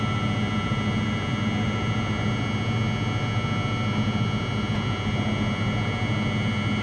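Stationary Newag Impuls 2 electric multiple unit humming at the platform: a steady low hum with several constant high-pitched whining tones from its onboard electrical and ventilation equipment running while it stands.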